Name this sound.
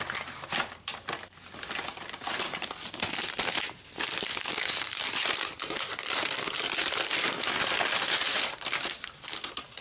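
bag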